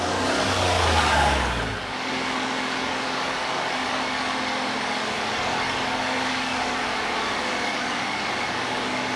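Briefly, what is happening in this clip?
Small three-cylinder engine of a 1996 Honda Acty kei truck idling steadily.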